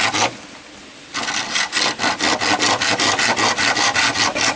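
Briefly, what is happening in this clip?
Hand saw cutting through wood, worked in bouts of quick back-and-forth strokes with short pauses between them.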